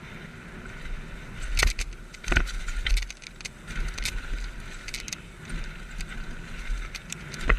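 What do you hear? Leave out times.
Mountain bike descending a rough dirt and gravel trail at speed: wind rumble on the microphone under a steady hiss, with frequent irregular knocks and rattles as the bike hits rocks and roots.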